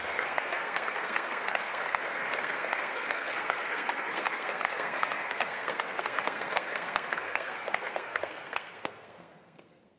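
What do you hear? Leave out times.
Audience applauding.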